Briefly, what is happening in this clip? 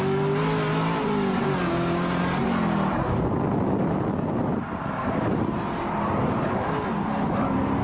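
Drift car's engine revving hard from inside the cabin, its pitch climbing and dropping again and again as the throttle is worked through the drift, with tyres screeching and a steady rush of tyre and wind noise.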